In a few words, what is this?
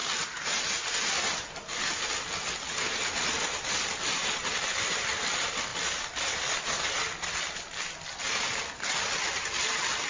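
plastic bag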